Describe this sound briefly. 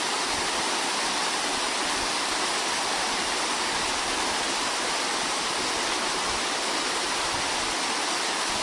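A small mountain waterfall pouring over rock into its pool: a steady rush of water noise.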